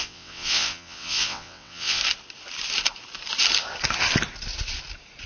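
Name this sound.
footsteps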